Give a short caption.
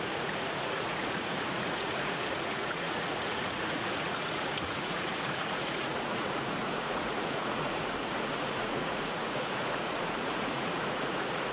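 Fast-flowing rocky stream rushing over and between boulders, a steady, unbroken rush of water.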